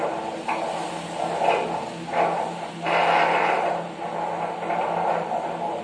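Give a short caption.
Fetal Doppler monitor's loudspeaker playing an unborn baby's heartbeat: a fast, steady, even whooshing pulse over a steady electrical hum.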